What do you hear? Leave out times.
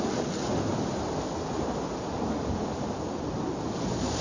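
Rough sea surf washing in and breaking against rocks: a constant rushing.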